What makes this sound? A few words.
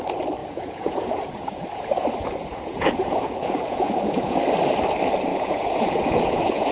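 wading water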